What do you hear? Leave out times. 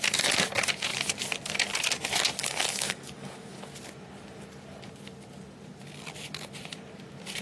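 A sheet of paper being handled and folded by hand: irregular rustling and crinkling as it is folded and creased, coming in several louder bursts with quieter handling between.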